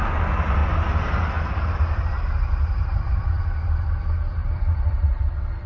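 A steady deep rumble, with faint whining tones above it that slowly fall in pitch and fade away.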